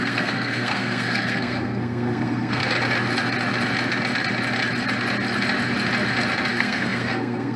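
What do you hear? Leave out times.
Myford 254 lathe running, spinning the hub while a one-inch drill bores out the rusted axle shaft: a steady motor hum under a grinding cutting noise.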